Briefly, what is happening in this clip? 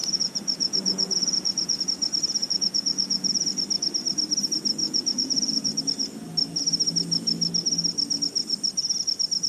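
A continuous, high-pitched insect trill, pulsing rapidly at one steady pitch.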